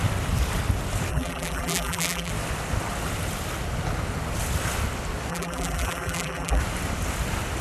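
Wind buffeting the microphone in irregular gusts over a steady wash of small waves on the shore.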